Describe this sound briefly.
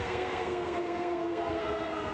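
Shin-Keisei 8800 series electric train running, a steady rumble with a whine of several tones that slowly falls in pitch.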